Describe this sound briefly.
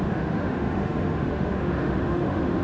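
Steady low diesel engine rumble of tugboats towing a large crane barge, with a faint steady hum over it.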